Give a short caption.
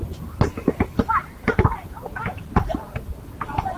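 Outdoor pickup basketball game.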